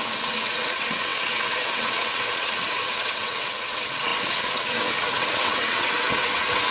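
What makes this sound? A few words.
frying food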